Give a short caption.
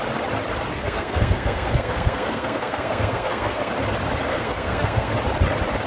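Steady rushing background noise, with a few soft low thumps scattered through it.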